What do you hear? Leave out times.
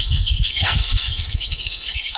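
Steady high chirring chorus of insects and birds, with irregular low rumbles and thumps.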